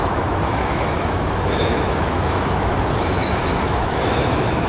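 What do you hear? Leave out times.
Birds chirping in short, scattered, high calls over a steady outdoor background hiss.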